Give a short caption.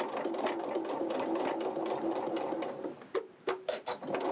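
Elna 770 sewing machine stitching a seam through cotton fleece at a steady speed.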